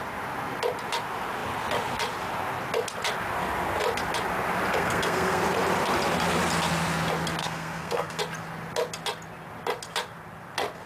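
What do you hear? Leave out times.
Pogo stick bouncing on asphalt.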